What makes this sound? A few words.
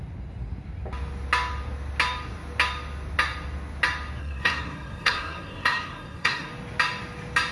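hammer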